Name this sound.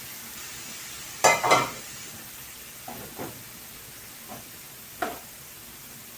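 pots and pans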